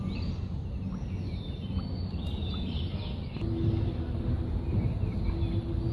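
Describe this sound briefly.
Outdoor ambience of birds chirping and calling in many short notes over a steady low background rumble.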